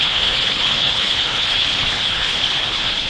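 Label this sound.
surf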